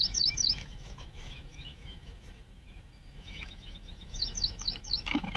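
A small bird calling: a quick run of short, high chirps, repeated about four seconds later. Near the end there is a stretch of rustling and clicks.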